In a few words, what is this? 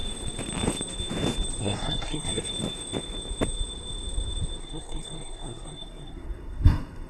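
spatula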